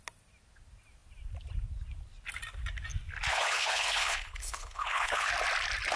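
A hooked bass thrashing and jumping at the water's surface beside a kayak. Loud splashing comes in two bouts, starting about three and a half seconds in, and the second bout runs longer.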